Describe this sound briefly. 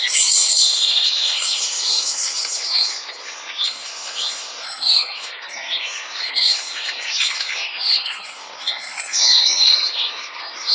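A chorus of several songbirds: many short chirps, whistled notes and fast trills overlapping one another, over a faint steady hiss.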